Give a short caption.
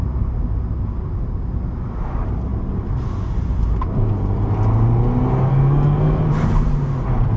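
Mini Cooper S R56's turbocharged 1.6-litre four-cylinder engine, breathing through a K&N Typhoon cold air intake, heard from inside the cabin while driving.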